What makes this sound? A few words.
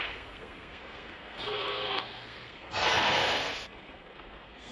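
explosion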